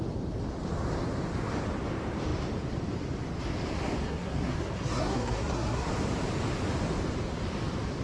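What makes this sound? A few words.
ocean surf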